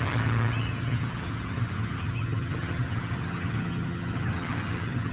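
A steady low mechanical hum over a soft hiss, with a few faint bird chirps about half a second in and again around two seconds in.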